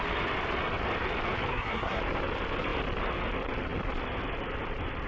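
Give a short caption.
Loud steady running rumble of a passenger train heard from its open window, with wind buffeting the microphone.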